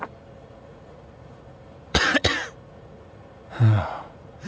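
Two sharp coughs about two seconds in, then a low throat-clearing grunt and a short rising-then-falling voiced sound near the end.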